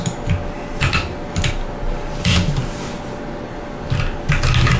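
Computer keyboard typing: scattered keystrokes, one sharper click about halfway, then a quick run of keys near the end.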